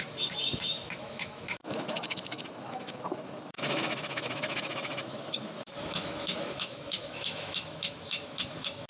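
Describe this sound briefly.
Hammer tapping steel pins against an anvil to peen them over and rivet the wooden handle scales onto the knife.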